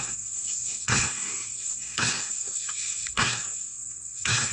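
Wood being chopped from a mango tree, five evenly spaced strikes about a second apart. Insects trill steadily underneath.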